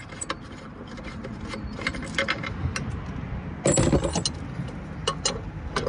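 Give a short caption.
Small brass connector pieces and metal parts clinking and clattering as they are handled and sorted, in irregular clusters of sharp metallic clicks, some with a brief ring.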